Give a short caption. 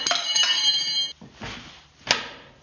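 Steel hand tools clanging against metal.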